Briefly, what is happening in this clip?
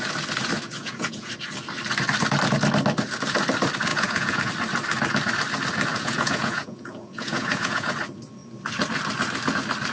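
Pancake batter being whisked briskly by hand in a plastic mixing bowl.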